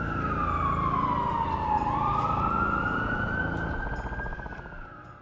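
A siren wailing: one slow wail that falls in pitch for about two and a half seconds, then sweeps quickly back up and holds, over a low rumble. It fades out near the end.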